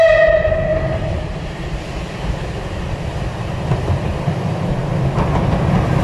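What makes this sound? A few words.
steam locomotive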